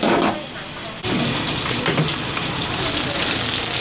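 Pan-fried dumplings sizzling on a large flat griddle; about a second in, the aluminium lid is lifted and the sizzle suddenly becomes a loud, steady hiss. A brief loud noise comes at the very start, and a short knock about two seconds in.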